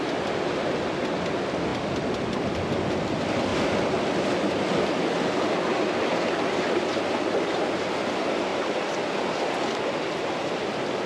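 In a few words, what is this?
ocean waves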